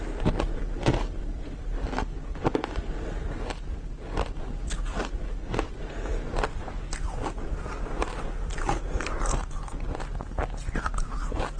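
Shaved ice being bitten and chewed, a close, dense run of crisp, powdery crunches and clicks at an uneven pace. The playback is sped up by a quarter, and a steady low hum sits underneath.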